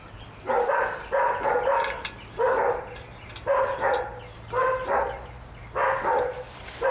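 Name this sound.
dog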